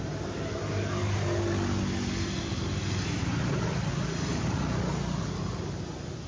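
An engine's steady drone with a low hum, easing slightly near the end.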